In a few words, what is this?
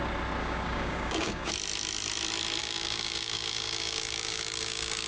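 impact driver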